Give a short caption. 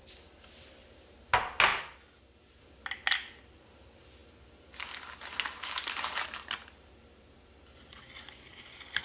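Dishes and glassware being set down and handled on a kitchen counter: a series of sharp clinks and knocks, with two stretches of cloth or paper rustling between them.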